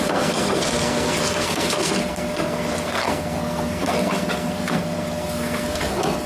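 Irregular clicks and knocks of a screwdriver against the plastic and sheet-metal parts of a microwave oven as its control panel is unscrewed and worked loose, over a steady faint hum.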